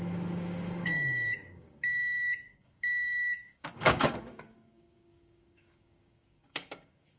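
Microwave oven running with a steady hum that stops, then three beeps about a second apart to mark the end of cooking, followed by a loud clunk of the door being opened and two soft clicks near the end.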